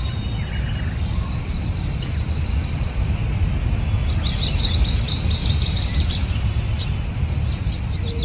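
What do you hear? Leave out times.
Woodland birdsong: several small birds chirping and trilling, over a steady low rumble.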